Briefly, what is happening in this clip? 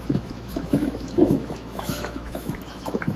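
Footsteps of a small group walking on a hard indoor floor, irregular soft clicks and knocks, mixed with rustling close to the microphone.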